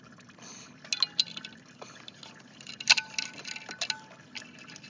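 Wrench or socket clinking against metal in an engine bay while bolts are worked loose. There are a few sharp metallic clinks, some with a brief ringing tone, and the loudest comes about three seconds in.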